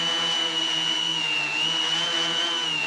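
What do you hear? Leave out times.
Quadcopter's electric motors and propellers whining steadily in flight.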